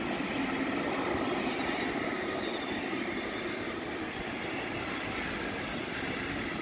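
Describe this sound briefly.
Container freight wagons rolling past on the rails.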